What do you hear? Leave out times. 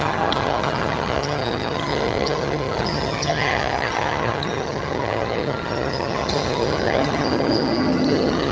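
Basketball bouncing on a hard tiled floor during live play, with players and onlookers calling out throughout; the sound echoes in a large hall.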